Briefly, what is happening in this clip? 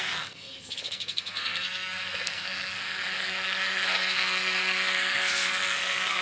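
Small DC motors of a homemade remote-control matchbox car whining as it drives. The whine cuts out and restarts several times, rising in pitch each time it spins back up.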